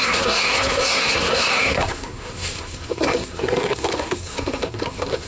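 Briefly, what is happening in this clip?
Hand ice auger drilling through lake ice.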